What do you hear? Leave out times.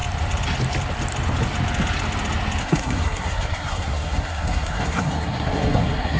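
1929 Ford Model A pickup's four-cylinder engine and drivetrain pulling the truck along, with a rising whine several times as it picks up speed and scattered knocks and rattles. Heard from inside the noisy, drafty cab with wind noise over the microphone.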